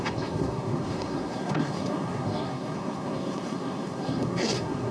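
Small drum-brake hardware, the shoe adjuster and its spring, being handled and unhooked by hand: one sharp click a little under two seconds in and a brief rattle near the end, over a faint steady background.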